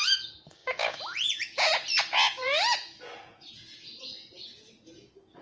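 Male Indian ringneck (rose-ringed) parakeet vocalizing: a run of loud whistled calls that swoop up and down in pitch for about three seconds, then softer, quieter chatter.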